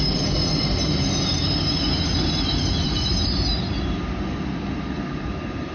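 Train running at the platform: a low rumble with a steady high-pitched whine over it. The whine stops and the rumble fades about three and a half seconds in.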